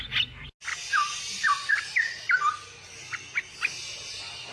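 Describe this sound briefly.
Straw-headed bulbul (cucak rawa) chicks begging for food with rapid, repeated high chirps.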